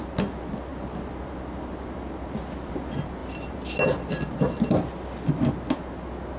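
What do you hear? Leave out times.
A flat steel bar being handled on a wooden workbench.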